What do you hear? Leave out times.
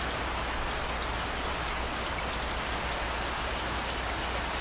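Steady rain falling.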